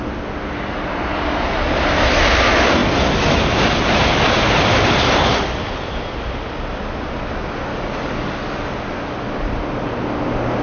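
Shinkansen 700 series Railstar train passing through the station at speed on the through track: a rushing noise that swells, stays loud for about three seconds and ends abruptly about five and a half seconds in. A steady, quieter station background follows.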